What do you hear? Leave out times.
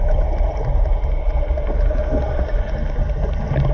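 Underwater ambience picked up by a camera in open sea: a steady low rumble of water.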